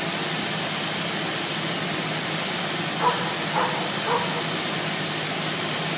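A steady high-pitched chorus of night insects. Near the middle come three short pitched sounds about half a second apart.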